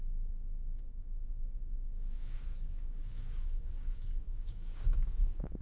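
Cabin sound of a 2020 Hyundai Santa Fe pulling away: a steady low rumble from engine and road, with a hiss that swells about two seconds in and fades, and a few knocks and a heavy thump near the end.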